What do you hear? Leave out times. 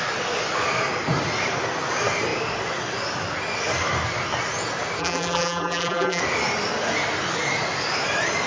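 Several electric RC off-road cars racing, their motors whining in overlapping tones that rise and fall in pitch as they accelerate and brake, over a steady hiss.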